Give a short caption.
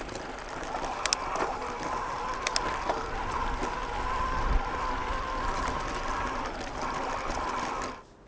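Riding noise of an e-mountain bike rolling along a path: a steady rushing with a couple of sharp clicks.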